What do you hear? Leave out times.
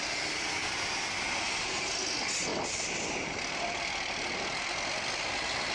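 Diesel engine of an MAN trial truck running under load as the truck crawls over steep dirt mounds.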